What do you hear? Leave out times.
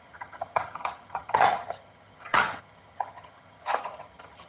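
Hard plastic clicks and knocks, a dozen or so at irregular intervals, from the glued two-piece plastic case of a laptop AC adapter being pressed together and a spring clamp being fitted over it to hold the case shut.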